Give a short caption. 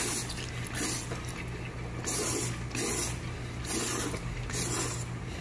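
A man slurping seafood kalguksu noodles from a bowl.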